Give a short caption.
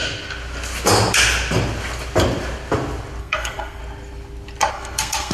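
Wrench clinking and knocking against the oil drain plug and the metal underbody of a BMW 320d as the plug is worked loose: a string of irregular sharp metallic knocks and pings.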